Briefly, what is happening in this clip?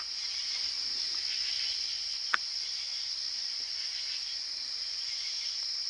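Steady chorus of night insects, a constant high-pitched trill.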